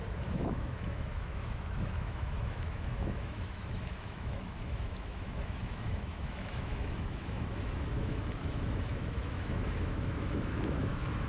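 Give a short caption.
Wind buffeting the microphone of a camera riding on a moving bicycle.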